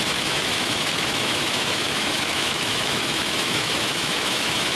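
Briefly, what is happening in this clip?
Heavy rain pelting a moving vehicle, a steady dense hiss heard from inside the car.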